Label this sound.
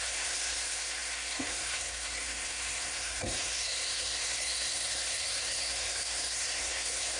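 frying food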